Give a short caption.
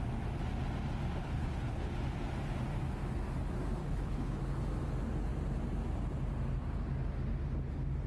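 A ferry's engines running with a steady low hum, under wind blowing across the microphone on the open deck.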